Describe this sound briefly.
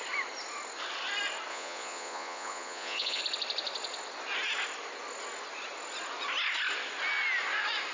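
A chorus of wild birds calling.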